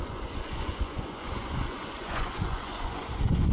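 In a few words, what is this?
wind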